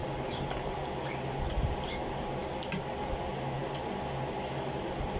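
Eating by hand: scattered small clicks, squeaks and smacks of cooked shrimp being peeled and chewed, over a steady background hiss.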